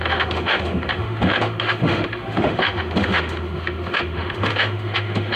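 Irregular light clicks and ticks, a few a second, as a metal threaded screw is turned by hand into the carpeted base of a cat scratching post, over a faint steady low hum.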